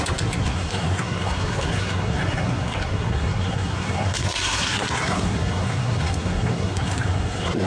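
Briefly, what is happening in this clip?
Steady low rumble of wind on the microphone over moving river water.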